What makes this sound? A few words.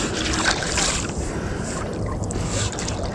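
fish splashing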